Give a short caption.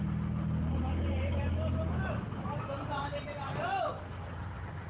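A steady, noisy background with people talking at times.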